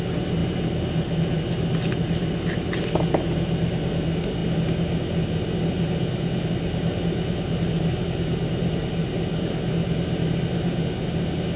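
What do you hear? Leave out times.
Steady low room hum with no clear event.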